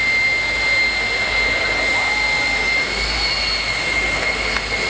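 Jet engine of a jet-powered semi truck running steadily with a high whine over a rushing roar, its pitch edging up slightly about three seconds in.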